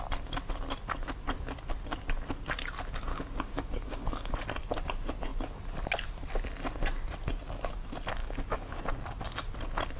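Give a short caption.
A person biting and chewing a dark, egg-shaped food close to the microphone, with many short sharp crunches at irregular intervals.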